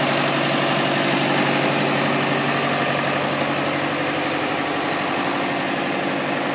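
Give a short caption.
David Brown 990 tractor's four-cylinder diesel running soon after a cold start.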